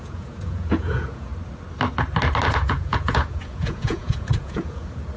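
A paintbrush being worked in quick, scratchy strokes: a run of about ten sharp little clicks and scrapes about one and a half seconds in, then a few fainter ones.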